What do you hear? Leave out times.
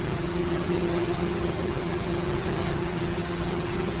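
Ferry underway: a steady hum with one constant tone from the ship's machinery, over an even rushing of wind and churning wake.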